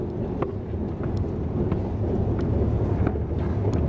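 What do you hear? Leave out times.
Metro escalator running: a steady low mechanical rumble with frequent sharp clicks and clacks as the steps pass.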